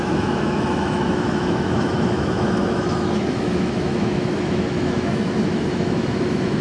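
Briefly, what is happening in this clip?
Daejeon Metro Line 1 subway train running underground, a steady hum over the running noise.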